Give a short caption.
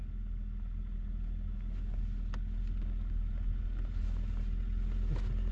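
BMW R1200GS boxer-twin engine running at low speed on a rough dirt track, with scattered sharp clicks and knocks.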